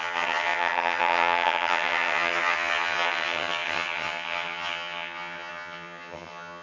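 Audience applauding, swelling quickly to its peak and then fading out over several seconds.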